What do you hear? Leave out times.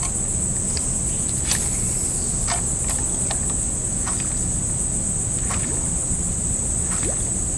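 Steady high-pitched insect buzz, with scattered light knocks and clicks from the kayak and paddle being handled.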